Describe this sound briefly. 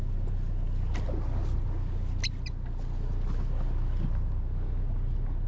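Wind buffeting the microphone and sea noise over the steady low hum of a boat's engine.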